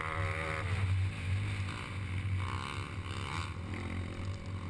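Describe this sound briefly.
Dirt bike engine riding along a trail, close to the microphone, its revs rising and falling as it accelerates.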